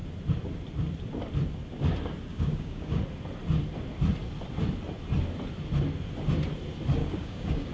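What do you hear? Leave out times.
York 17, a 4-4-0 steam locomotive, approaching with its train, its exhaust chuffing over a deep rumble.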